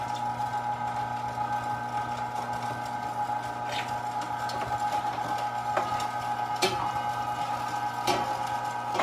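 1 hp Carnivore electric meat grinder running steadily with a motor hum and whine while meat is pushed down its feed throat with a stomper. A few short sharp knocks and clicks come now and then over the running motor.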